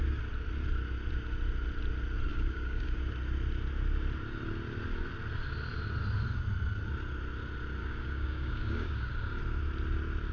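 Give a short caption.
KTM single-cylinder four-stroke enduro motorcycle engine running under way, its pitch rising and falling as the throttle and gears change, over a steady hiss.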